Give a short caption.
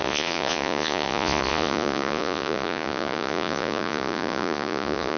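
Stream water rushing steadily over rocks, with a few brief knocks and splashes from a trout being handled in a landing net in the shallows.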